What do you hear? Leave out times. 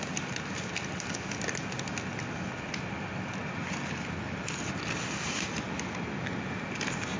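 Thin plastic wrapper of a napkin pack crinkling in irregular little crackles as a hand rummages inside it, over a steady low hum.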